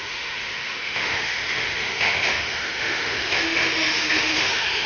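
Subway train moving along the platform close by: a steady rush of wheel and running noise that grows louder about a second in, with a few sharp clicks of the wheels on the rails.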